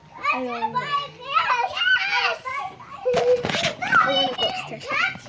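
A young child's voice talking and exclaiming in quick, pitch-sliding bursts, with a few short knocks from the tablet being handled.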